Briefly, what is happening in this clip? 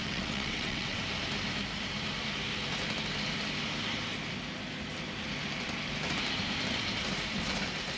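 Scania N230UB single-decker bus heard from inside the passenger cabin while under way: its rear-mounted diesel engine and road noise, with interior rattles. The engine note rises and falls with the bus's speed.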